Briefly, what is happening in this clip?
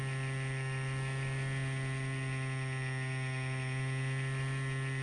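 Remote-control plane in flight heard from its onboard camera: a loud, steady buzz at one fixed pitch with many overtones.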